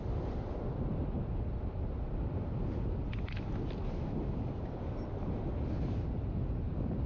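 Strong wind buffeting the microphone, a steady low rumble, with a few faint clicks of stones being handled about three to four seconds in.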